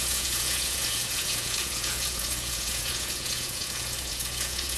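Venison burger patty sizzling in the hot air-fryer basket just pulled from the fryer: a steady hiss with faint crackle over a low steady hum.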